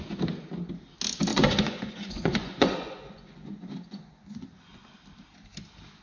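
Nylon zip ties being pulled tight, a rasping ratchet sound for about a second and a half starting a second in and ending in a sharp click, followed by fainter handling clicks against the plastic crate.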